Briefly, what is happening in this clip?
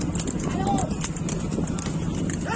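Bulls' hooves clattering on a paved road as a pair of racing bullocks pull a flatbed wooden cart at speed, over a steady low hum.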